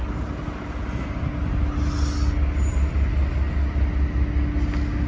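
A passenger ferry's diesel engines running: a low rumble with a steady hum, growing louder about one and a half seconds in.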